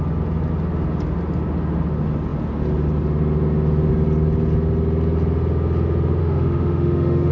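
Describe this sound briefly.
Turbocharged Scion FR-S's flat-four engine heard from inside the cabin while driving, over tyre and road noise.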